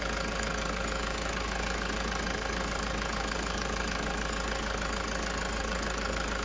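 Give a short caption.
Toyota 1KD-FTV four-cylinder turbodiesel engine idling steadily, its accessory belt and pulleys turning, with a new alternator pulley fitted to cure a sucking sound at shutdown.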